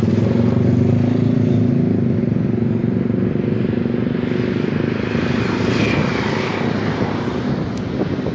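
Motorcycle and scooter engines passing close by on a road, loudest in the first couple of seconds and then slowly fading.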